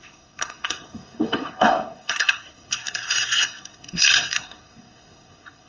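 Metal clicks and rattles from a Powerfix Profi hand tacker's staple magazine being worked by hand. Several sharp clicks come first, then a scraping rattle as the spring-loaded pusher rod is slid out of the magazine, then a loud cluster of metal clacks.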